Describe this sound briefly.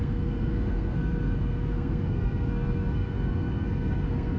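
Boeing 737 cabin noise heard at a window seat over the wing in flight: a steady low rumble of engines and airflow, with a constant even engine hum.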